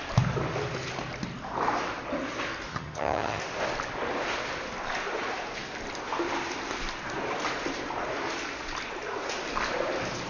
Moyeuvre-Grande, France - Asphyxiant tunnel
In the underground iron mine of Moyeuvre-Grande, walking towards the flooded part of the mine. There's a very-very strong lack of oxygen (16,4% to 15%). It's dangerous and you can hear me walking like a galley slave, with high difficulties to breathe. We know that we have no more than 10 minuts to verify the entrance of the called Delivrance tunnel, just because of the lack of oxygen. We encountered a defeat because we would need a boat. But a boat would mean more than 20 minuts, it's impossible, death would be near. The bip you hear is the oxygen detector and the level is so dreadful that we made a shut-down on the automatical alarm - it would be shouting everytime. It was, for sure, a critical incursion in this part of the mine. Finally, it took us 12 minuts to verify the impossibility to go beyond the asphyxiant gas district. Recorded binaural in a extremely harsh period, sorry that this recording is not perfect.
10 December 2016